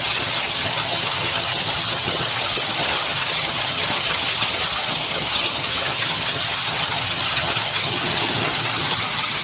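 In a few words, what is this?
sump pump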